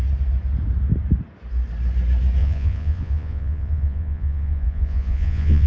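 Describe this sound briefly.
Wind buffeting the microphone.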